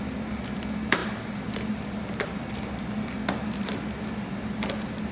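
Stand mixer motor running with a steady hum while the beater works a cream cheese batter. Over it come several sharp snaps and crackles as a frozen chocolate bar is broken into pieces in its wrapper; the loudest is about half a second in.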